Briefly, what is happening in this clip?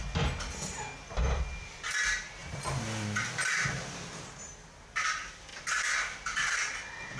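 Wooden panels of a fold-up wall bed and its sofa unit knocking and rattling as they are moved by hand.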